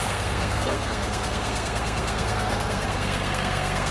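Massey Ferguson 240 tractor's three-cylinder diesel engine running steadily with a low, even note.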